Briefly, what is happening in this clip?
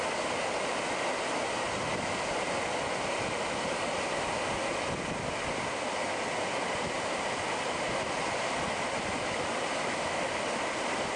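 Steady, even rush of water flowing down a narrow concrete canal.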